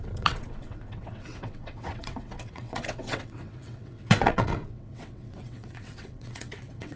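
Clear plastic cutting plates being lifted and knocked against the die-cutting machine, with paper and tape rustling as a die is freed from stamped cardstock. Scattered sharp clicks; the loudest is a cluster of knocks about four seconds in.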